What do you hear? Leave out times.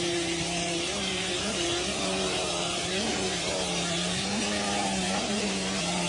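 Plaster-spraying rig running: a steady motor drone that wavers slightly in pitch, under a constant hiss of compressed air blowing mortar out of the hand-held spray gun.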